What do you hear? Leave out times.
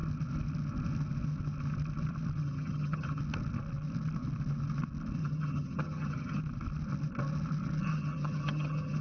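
Steady, loud riding noise of a mountain bike on a dirt trail, picked up by an action camera on the bike or helmet: wind and the rumble of tyres and frame over the ground, with a few brief knocks from bumps.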